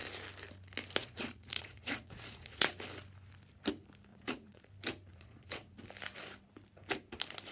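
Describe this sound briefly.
Hands squishing, stretching and pressing a large mound of purple slime with small foam beads mixed in, making a dense, irregular run of sharp crackling pops and squelches.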